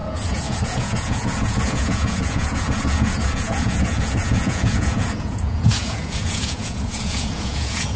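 Steel hand-plane blade rubbed flat, back down, on a 1200-grit diamond sharpening plate: a faint scraping in quick, regular back-and-forth strokes that stops about four and a half seconds in. The back is being lapped to remove the burr left from honing the bevel. A light knock follows about a second later.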